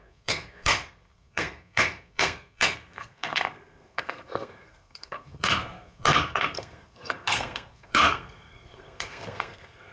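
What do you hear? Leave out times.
Steel hand hammer striking red-hot fold-formed sheet steel on an anvil with sharp, ringing blows.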